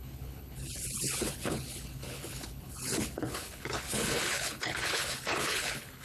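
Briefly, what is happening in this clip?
Translucent blue glitter slime pressed flat and peeled off by fingers, giving an irregular run of quick sticky crackles and small pops.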